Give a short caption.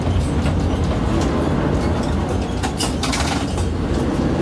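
Ship-to-shore container crane heard from the operator's cab: a steady low machinery rumble with scattered clicks and knocks while the spreader is worked down a container ship's cell guides.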